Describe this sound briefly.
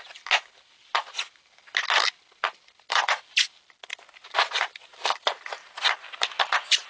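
Light handling sounds on a plywood workbench: scattered short scratches, taps and clicks of a pencil against a ruler, plywood pieces being picked up and set down, and masking tape being pulled and torn off.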